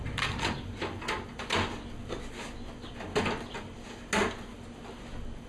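Perforated sheet-metal shield cover being shifted and seated over a TV's circuit boards: a string of irregular metal clicks and knocks, with the two loudest knocks about two seconds in and again about four and a half seconds in.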